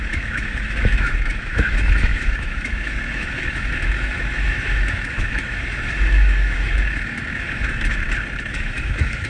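Dirt bike riding a rocky trail, its engine running steadily under way, with wind buffeting the helmet-mounted microphone in gusts and scattered sharp ticks of stones and the bike jolting over the ground.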